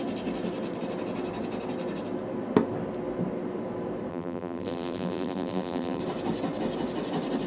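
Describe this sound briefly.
Carbothello chalk-pastel pencil stroking on textured pastel paper.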